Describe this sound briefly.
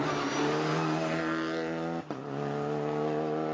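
Rally cars driven flat out on a stage, one after another: engines revving hard and climbing through the gears, each rise cut short by a shift.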